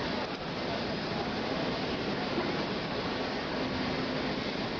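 Steady hubbub of many people talking in a large hall, the voices blending into an even wash of noise.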